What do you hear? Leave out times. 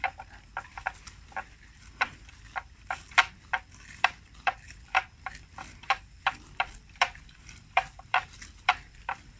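Water buffalo tearing and cropping grass as they graze.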